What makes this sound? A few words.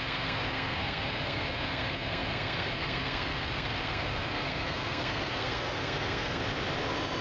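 background noise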